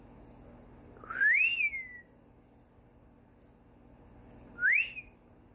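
Two loud whistles: the first, about a second in, slides up and then falls away; the second, about four and a half seconds in, is a shorter upward slide.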